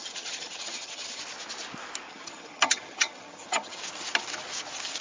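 A socket wrench working the steel bolts of a Toyota Corolla's clutch pressure plate: a few sharp metallic clicks and clinks about two and a half to four seconds in, one with a brief ring, over a faint hiss.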